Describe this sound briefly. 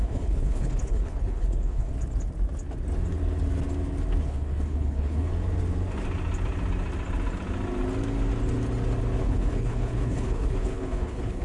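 Land Rover Discovery 200Tdi turbo-diesel engine pulling off-road, first as a heavy low rumble heard from inside the cab.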